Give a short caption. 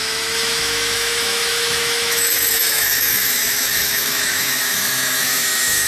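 Angle grinder running with a steady whine, its disc grinding through a metal twin-track shelving rod.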